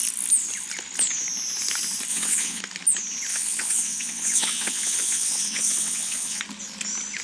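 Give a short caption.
Nestling songbirds giving thin, very high-pitched begging chirps in rapid bursts, with light rustling and a few soft thumps at the nest.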